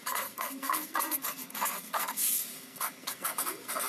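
Felt-tip pen writing a word out on paper: a quick, uneven run of short pen strokes.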